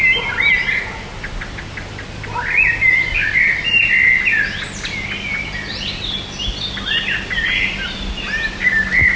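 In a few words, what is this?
bird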